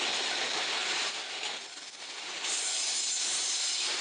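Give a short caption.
A JR Freight container train climbing a grade: an EF210 electric locomotive and a long string of container wagons rolling past on a curve, wheels squealing against the rails and clattering over the rail joints.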